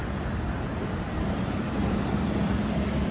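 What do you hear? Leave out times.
City street traffic: cars, taxis and a box truck driving past a crosswalk, a steady mix of engine rumble and tyre noise.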